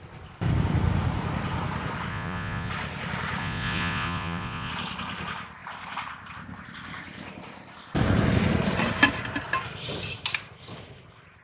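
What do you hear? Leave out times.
Rustling and handling noise in grass as a crab is grabbed by hand, in two louder stretches. A few sharp metallic clinks, as of an aluminium pot and lid, come late on.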